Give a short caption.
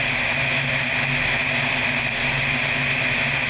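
Floatplane's piston engine and propeller droning steadily in cruise, with wind rushing past an outside-mounted microphone.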